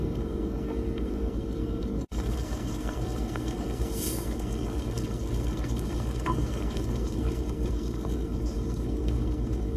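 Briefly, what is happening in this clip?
A pot of tomato and onion broth bubbling at a simmer, over a steady low hum, with a couple of light knocks.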